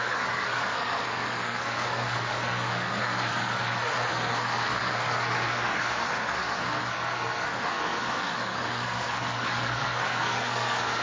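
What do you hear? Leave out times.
Lionel model train running on its track: the steady rolling whir and rattle of the 4-4-0 General-type locomotive and freight cars' wheels on the rails, with a steady low hum underneath.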